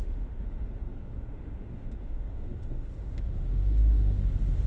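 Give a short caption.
Car driving, heard from inside the cabin.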